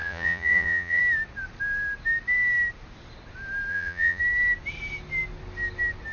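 A whistled tune: one clear tone stepping up and down through short notes with small slides, over a low steady bass underneath.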